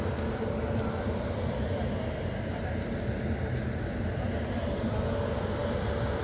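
Stationary electric locomotive humming steadily, with a constant low rumble under two held tones.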